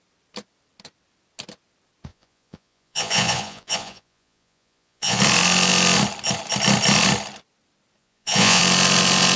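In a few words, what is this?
sewing machine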